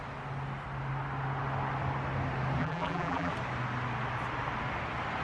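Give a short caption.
Road traffic noise from a nearby street: a steady rush of passing cars.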